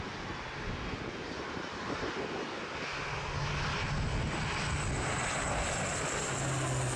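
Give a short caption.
ATR turboprop airliner's engines running at takeoff power: a loud, steady engine noise.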